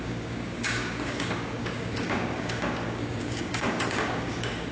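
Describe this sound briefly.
Metal spatulas chopping and scraping on the steel cold plate of a rolled ice cream machine, working fruit into the freezing cream base.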